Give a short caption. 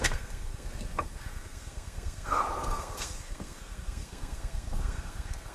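Scattered knocks and bumps of a paddle and a racing kayak being handled on a modular plastic floating dock.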